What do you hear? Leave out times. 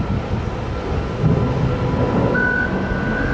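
Machinery running at a marble quarry.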